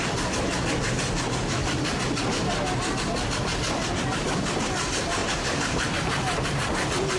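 Narrow-gauge steam train on the move, heard as a steady loud running noise with a fast, regular rhythmic beat.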